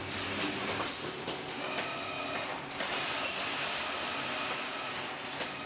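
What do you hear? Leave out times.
Rebar mesh welding machine running, a steady mechanical clatter with irregular metallic clanks.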